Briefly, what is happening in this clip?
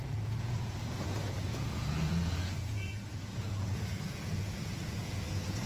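Small motor vehicle engines running on a wet, flooded road: a steady low engine hum with road and wind noise.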